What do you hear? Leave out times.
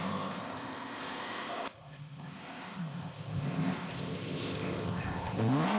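Rally car engines revving hard on a gravel stage.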